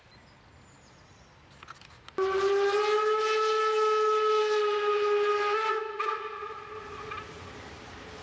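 Steam whistle of class 52 steam locomotive 52 1360-8 blowing one long blast of about three and a half seconds. The blast shifts slightly in pitch near its end and dies away, leaving the approaching train faintly heard.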